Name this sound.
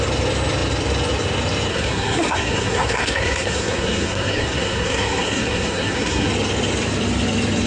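toddler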